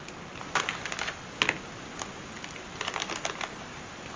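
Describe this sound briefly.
Plastic snack wrapper crinkling and crackling in the hands as someone struggles to tear it open.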